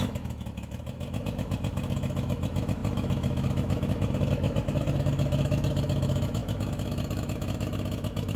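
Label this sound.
outboard motor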